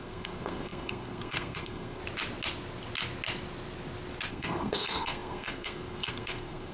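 Sharp plastic clicks from two Power Rangers Dino Charger toys as their picture barrels are twisted, the clicks coming in quick pairs about once a second, with a brief rustle of handling about four and a half seconds in.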